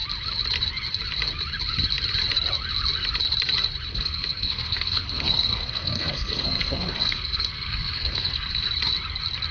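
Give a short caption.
Wind rumbling on the microphone with water splashing softly, under a steady high-pitched hum.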